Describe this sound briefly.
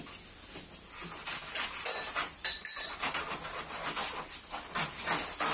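A knife cutting and scoring through the rind of a pomelo: a run of short scratching, crackling strokes.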